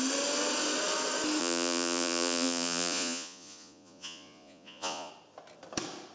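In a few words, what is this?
coffee grinder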